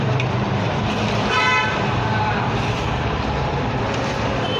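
Chicken curry cooking in a pan, a steady sizzling hiss. About one and a half seconds in comes one short vehicle horn toot.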